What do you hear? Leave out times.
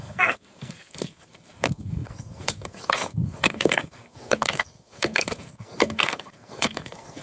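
A Fiskars axe splitting firewood on a wooden chopping block: a long run of sharp, hard wooden knocks and cracks, some coming in quick pairs.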